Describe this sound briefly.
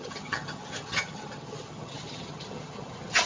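Playing cards being handled and set in place.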